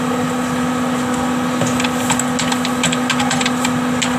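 Typing on a computer keyboard: a run of quick, irregular key clicks starts about two seconds in, over a steady low hum.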